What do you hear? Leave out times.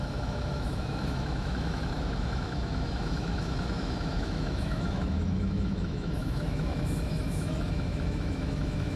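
A Jeep's engine running at low trail speed as it crawls over slickrock, a steady low rumble with road and body noise.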